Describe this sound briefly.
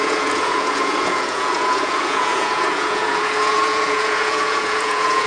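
HomeHero robot vacuum running across carpet: a steady motor hum with a higher whine that wavers slightly in pitch.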